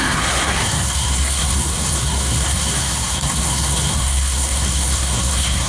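LG dishwasher running its wash cycle: water rushes and splashes for about the first second, then a steady low hum with water sloshing inside.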